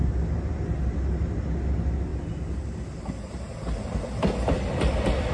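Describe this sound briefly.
Stainless-steel Nebraska Zephyr passenger cars rolling past, with wheels clicking over the rail joints.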